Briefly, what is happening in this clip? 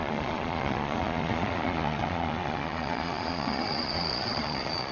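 Passenger train of LHB coaches passing at speed: a steady rush of wheel-on-rail rumble and clatter.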